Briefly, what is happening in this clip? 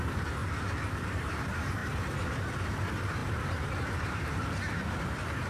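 Boat engine running steadily with a constant low drone.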